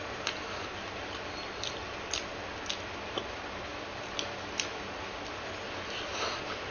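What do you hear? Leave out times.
Close-miked eating sounds of rice and mutton curry eaten by hand: scattered sharp, wet mouth and finger clicks at irregular intervals over a faint steady hum.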